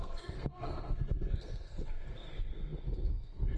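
Futsal ball being kicked and bouncing on a wooden sports-hall floor, with repeated thuds of feet and ball and short shoe squeaks, echoing in a large hall.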